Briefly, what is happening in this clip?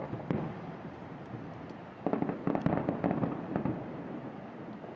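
Aerial firework shells bursting one after another: dense clusters of bangs and crackles.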